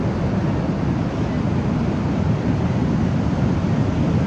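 Ocean surf breaking on a sandy beach, a steady wash of noise mixed with wind.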